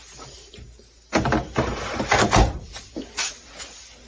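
A few hard plastic knocks and clunks about one to two and a half seconds in, then lighter clicks: EGO 56V batteries and their rapid charger being handled on a stone countertop.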